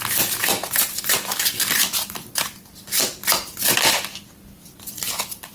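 Tarot cards being shuffled and handled, a quick run of papery card flicks for about five seconds, thinning to a few faint ones near the end.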